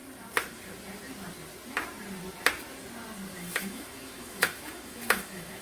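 Kitchen knife clicking against the cutting surface as food is cut by hand: six sharp, separate strikes at uneven spacing, roughly one a second.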